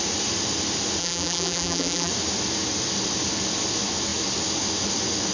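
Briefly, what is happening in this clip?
Automatic belt-sanding machine running, its abrasive belt grinding against a large 900 mm metal pot: a steady hiss of belt on metal over the steady hum of the machine's motors.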